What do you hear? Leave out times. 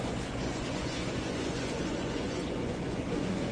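Hot oil bubbling and sizzling in a large iron kadhai as besan-battered bread slices are lowered in to fry, over a steady rumbling background noise.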